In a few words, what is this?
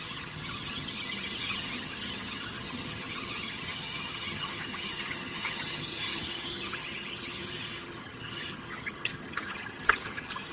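fish splashing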